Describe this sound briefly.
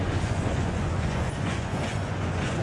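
Freight train of covered hopper cars rolling past close by.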